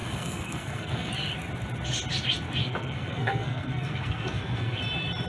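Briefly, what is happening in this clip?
Vegetables in a wire grilling basket over charcoal being brushed with oil.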